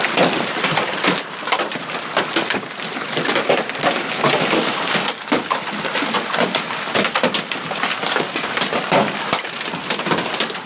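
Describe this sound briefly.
Hailstones pelting a wooden deck and its surroundings: a dense, irregular clatter of sharp cracking impacts over a steady hiss of falling hail and rain.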